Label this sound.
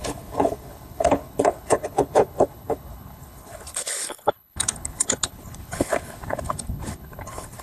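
hand tools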